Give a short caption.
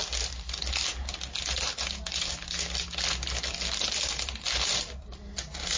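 Rummaging through a container of small hobby tools and paintbrushes.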